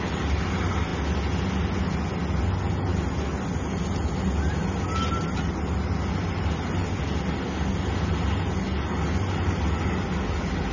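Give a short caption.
Brazing torch flame burning steadily on a copper refrigerant line joint, over a steady low machinery hum.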